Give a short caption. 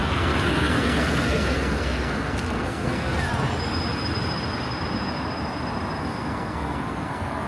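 Road traffic passing close by at a city street junction: engines running low and steady.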